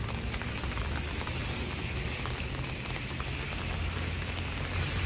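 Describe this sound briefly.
Steady light rain pattering on wet ground and leaves, over a low rumble underneath.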